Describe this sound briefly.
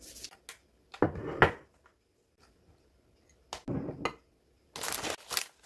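Tableware clatter.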